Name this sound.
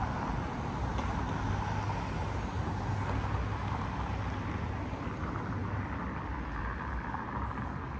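road traffic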